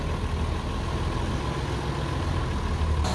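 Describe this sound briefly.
Large old Hyster forklift's engine running steadily with a low rumble.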